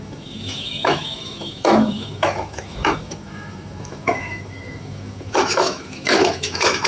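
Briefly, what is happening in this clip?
Irregular clicks and taps of hands pushing motorcycle wiring connectors together and handling the plastic headlight housing, with a few short squeaks.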